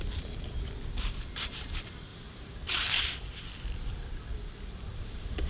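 Pink plastic toy shovel scraping up loose dry soil and tipping it into a yellow plastic toy dump truck's bed: a few short gritty scrapes, the loudest about halfway through.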